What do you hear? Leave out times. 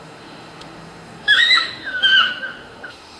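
Yellow-throated toucan calling.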